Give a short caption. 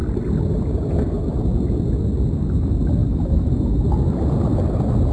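Deep underwater ambience: a steady low rumble of water, with soft gurgling and bubbling swells that come and go.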